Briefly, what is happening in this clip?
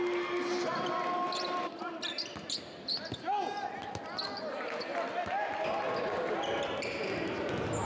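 Live basketball game sound in a large gym: a ball dribbling and bouncing on the hardwood, sneakers squeaking in short chirps, and players' and spectators' voices calling out, all echoing in the hall.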